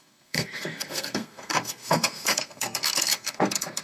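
Hands working at a Panasonic CRT TV's main circuit board and its wiring to pull the board out: a run of irregular clicks, scrapes and rattles of plastic and wire, starting just under half a second in and stopping shortly before the end.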